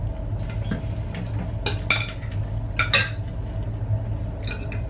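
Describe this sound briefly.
Metal spoons and forks clinking and tapping against ceramic plates as people eat, in irregular sharp clinks, over a faint steady hum.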